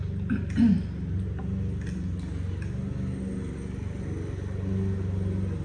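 Steady low hum, with a few faint clinks of a metal fork against a plate as noodles are twirled.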